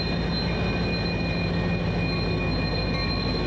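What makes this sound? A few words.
diesel train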